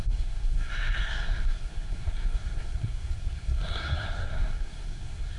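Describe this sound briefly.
A rock climber breathing hard.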